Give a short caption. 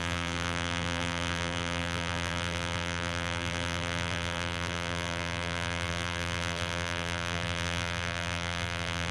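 Heavy diesel engine running at a steady speed: a constant low hum with an even mechanical whir above it that holds level throughout.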